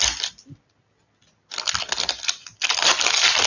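Foil wrapper of a Flux basketball trading-card pack crinkling and tearing open: a short rustle at the start, a second's pause, then a couple of seconds of continuous crackling crinkle, loudest near the end.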